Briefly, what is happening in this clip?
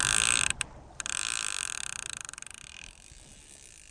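Conventional trolling reel ratcheting as line pays out off the spool: two runs of rapid clicking.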